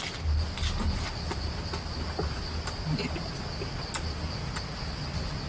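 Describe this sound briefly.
Crickets chirring steadily, an even high-pitched hum.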